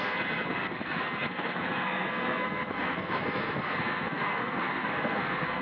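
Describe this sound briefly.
Steady rush of tyre and wind noise from a car driving at motorway speed, with a faint constant hum underneath.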